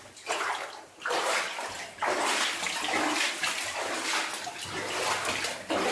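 Someone wading through water on a flooded mine tunnel floor: a swishing splash with each stride, about one a second.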